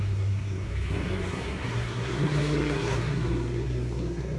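A motor vehicle's engine running, its pitch stepping up about two seconds in and the sound growing loudest around three seconds in before easing off.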